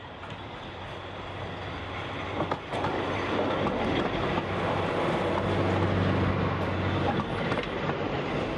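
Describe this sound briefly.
Walker railmotor with twin Gardner 8LW diesel engines passing close by: the diesel engine note grows louder to a peak as it goes past, with its wheels clicking over rail joints.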